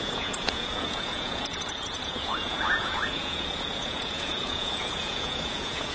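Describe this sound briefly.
Steady high-pitched drone of insects, with scattered bird calls over it.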